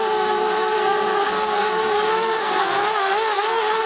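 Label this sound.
drone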